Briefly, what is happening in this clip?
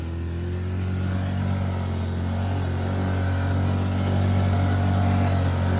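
Can-Am ATV engine running steadily under load while it breaks trail through deep snow on chained tyres.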